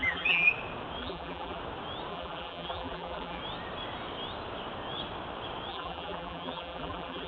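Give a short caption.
Steady hiss from a trail camera's microphone.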